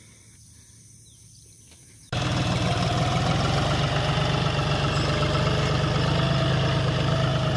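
Diesel farm tractor engine running steadily under load while pulling a furrowing implement through tilled soil. It starts abruptly a little over two seconds in, after a faint, quiet stretch.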